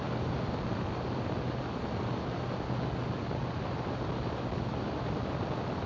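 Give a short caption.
Light aircraft in flight: a steady engine and propeller drone with a constant low hum under a dense rush of air noise.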